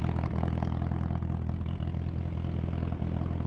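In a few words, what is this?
aircraft engine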